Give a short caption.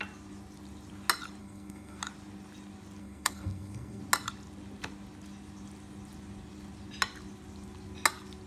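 Metal spoon clinking against a glass bowl while stirring raw chicken pieces in a spice marinade: about ten sharp clinks at uneven intervals, over a steady low hum.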